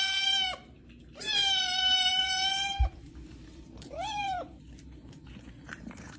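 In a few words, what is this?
cat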